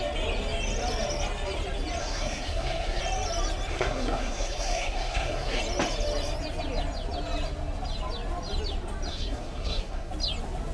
Istanbul Galata passage market: chirping toys
27 June 2008, 00:21